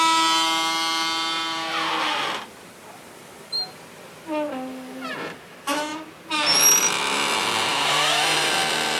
Delpinova ulica, Nova Gorica - door